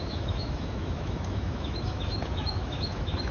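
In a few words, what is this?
bird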